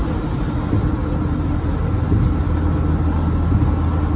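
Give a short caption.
Road and engine noise heard from inside a car cruising at freeway speed: a steady tyre rumble with a low hum.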